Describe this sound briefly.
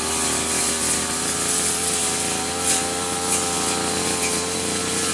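A motor runs steadily with a constant, slightly wavering pitch.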